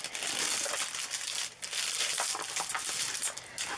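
Clear plastic film on a rolled diamond-painting canvas crinkling and rustling in irregular bursts as the canvas is unrolled and smoothed flat by hand.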